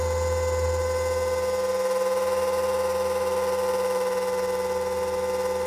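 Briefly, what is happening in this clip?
Onboard sound of a battery-electric RC helicopter in flight: a steady motor and gear whine that holds one pitch, with low rushing air that swells and fades.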